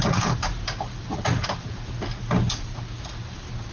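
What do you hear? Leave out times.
A black cover panel in a car's front trunk being handled and fitted back in place. It gives irregular clicks, taps and knocks with some rustling.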